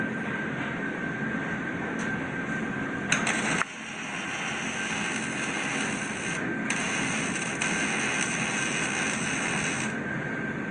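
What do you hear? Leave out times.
MIG welder's arc burning on steel plate.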